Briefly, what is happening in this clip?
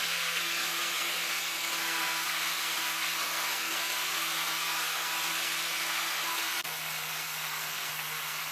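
Angle grinder spinning a brass wire wheel against a softwood board: a steady, harsh scratching hiss over the motor's hum as the wires eat away the soft grain to raise a rustic texture.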